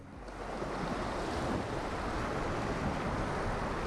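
Sea waves breaking and washing over shore rocks, a steady surf. It dips briefly just after the start, then returns to an even wash.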